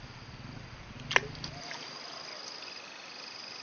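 Steady high-pitched insect trilling, a fast pulsing buzz, with a second, lower trill joining about two seconds in. A single sharp click about one and a half seconds in.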